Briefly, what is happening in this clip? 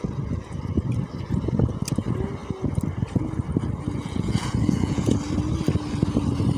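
Wind buffeting the microphone over choppy sea and surf.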